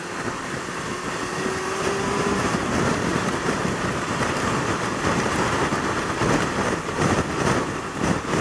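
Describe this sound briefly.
Yamaha YZF600R Thundercat's inline-four engine running at speed.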